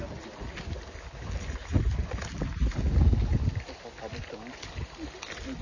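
Low rumble on a phone's microphone while walking outdoors, loudest from about two to four seconds in, with faint voices talking in the background and a few light clicks.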